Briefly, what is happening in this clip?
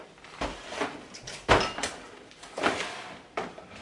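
Packing gear being handled and set down on a wooden floor: a string of knocks and thumps from boxes, a hard plastic case and bags.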